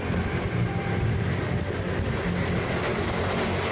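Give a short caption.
Loud, steady rumbling noise inside a road tunnel while riding a bicycle through it, heavy in the low range and even throughout.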